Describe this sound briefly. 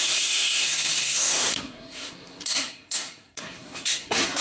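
Handheld angle grinder cutting into a steel cart frame: a loud, continuous grinding hiss with a whine that dips and rises as the disc bites.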